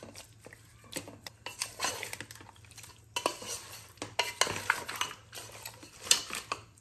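Metal spatula scraping and knocking against the inside of an aluminium pot while raw mutton pieces and sliced onions are stirred, in irregular clinks and scrapes.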